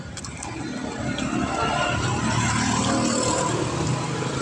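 A car drives up, its engine and tyre noise growing louder to a peak about three seconds in, then easing to a steady lower level as it comes in at low speed.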